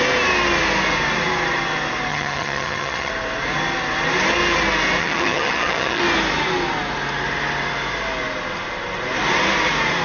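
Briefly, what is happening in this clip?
The 4.6-litre V8 of a 2000 Lincoln Town Car is revved in park several times.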